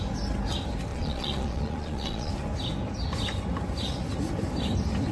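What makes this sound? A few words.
bird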